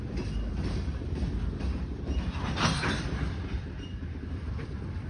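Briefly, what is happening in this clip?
Freight cars rolling past at close range, their wheels clattering over the rail joints.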